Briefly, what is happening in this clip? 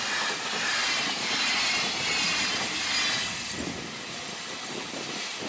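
Long container freight train behind an electric locomotive passing at speed close by, a loud steady rumble with the wheels clacking over rail joints and a high ringing from the wheels on the rails.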